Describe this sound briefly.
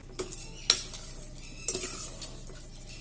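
A metal ladle stirring thick rice kheer in a pressure cooker, scraping and squelching against the pot.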